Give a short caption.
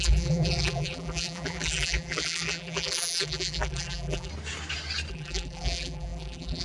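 Scratching and rubbing of handling noise over a steady low hum.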